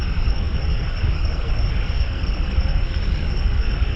北投區關渡里, Taipei City - Environmental sounds
Traffic Sound, Environmental sounds, Birdsong, Frogs
Binaural recordings
Beitou District, 關渡防潮堤, 17 March 2014